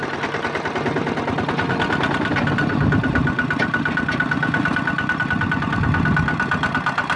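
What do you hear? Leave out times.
Small farm tractor engines, from two-wheel walking tractors and a mini tractor, running under load as they pull rice-laden trailers through mud. The sound swells and fades as each machine passes.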